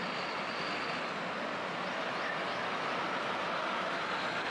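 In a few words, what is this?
ambient noise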